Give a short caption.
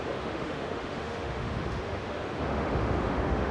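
Pacific Ocean surf breaking on a sandy beach: a steady, continuous rushing wash.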